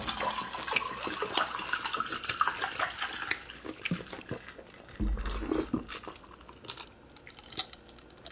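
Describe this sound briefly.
Close-miked eating of fufu and oxtail pepper soup: chewing with wet mouth clicks and smacks.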